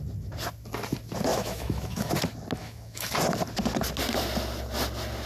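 Handling noises as a plush toy is moved around in a cardboard box of papers: light rustling, with a cluster of sharp taps and knocks from about two to four seconds in.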